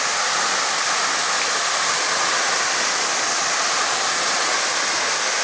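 Waterfall pouring down a rock face and splashing into a shallow pool at its foot: a steady, even rush of falling water.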